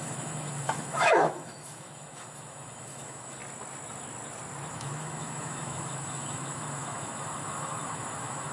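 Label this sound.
horse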